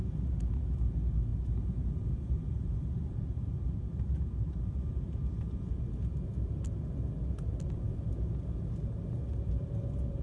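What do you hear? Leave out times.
Steady low rumble of a jet airliner's cabin on final approach and landing.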